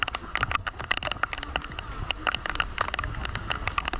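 Rain falling, heard as a dense run of irregular sharp clicks and crackles over a low rumble.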